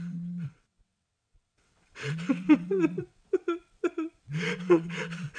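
A phone vibrating in a repeating pattern: a low, steady buzz about a second long, coming at the start, about one and a half seconds in and again about four seconds in. Over the later buzzes a man lets out stifled, choking vocal outbursts behind his hand.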